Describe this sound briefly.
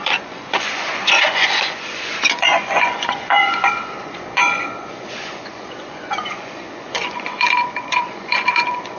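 Tableware clinking and tapping: chopsticks and a wooden spoon knocking against a ceramic bowl and a stainless steel bowl while food is served and eaten. Scattered short taps throughout, a few of them clinks that ring briefly.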